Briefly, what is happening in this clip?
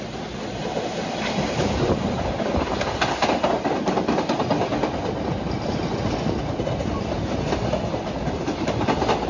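CTA Brown Line 'L' train approaching and running close past, with a loud, steady rumble and clickety-clack of wheels over the rail joints.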